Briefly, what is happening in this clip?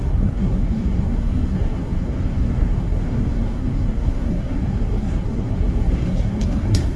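Renfe series 470 electric multiple unit running at speed, heard from inside the passenger car: a steady low rumble with a faint steady hum.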